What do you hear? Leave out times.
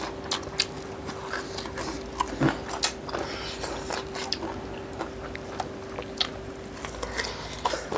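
Close-up eating sounds of two people chewing and biting chicken legs, rice and cucumber slices: irregular sharp crunches and clicks, over a faint steady hum.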